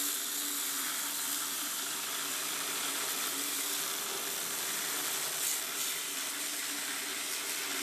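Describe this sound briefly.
A metalworking power tool running steadily on the steel of a dump truck bed: a continuous hissing noise with a low hum under it.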